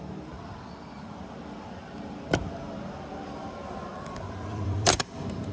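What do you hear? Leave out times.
Starter motor from a 6.5 diesel being bench-tested.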